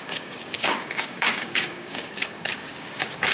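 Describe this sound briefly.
A deck of tarot cards being shuffled by hand.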